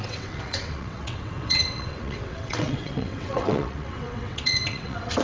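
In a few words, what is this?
barcode scanner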